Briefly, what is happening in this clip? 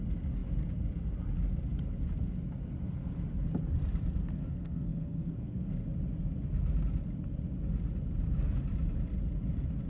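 Airliner cabin noise while taxiing after landing: a steady low rumble from the idling engines and the aircraft rolling along the taxiway, with a few faint clicks.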